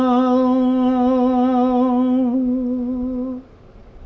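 An elderly man's unaccompanied voice singing a Gojri bait, holding one long, steady note that trails off and stops about three and a half seconds in.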